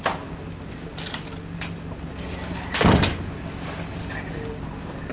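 A front door being opened, with a few sharp clicks and knocks, then one loud sharp bang about two and a half seconds in. A steady low hum runs underneath.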